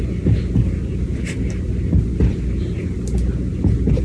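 Dull thumps of bare feet landing on a carpeted floor as one leg is kicked up and comes back down, three times in quick pairs, over a steady low hum.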